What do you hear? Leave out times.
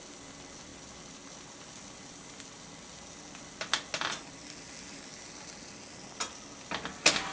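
A sandwich sizzling inside a closed stovetop hot sandwich maker over a gas flame.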